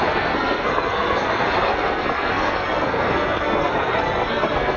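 Wind blowing across the microphone, a steady rushing noise with no breaks.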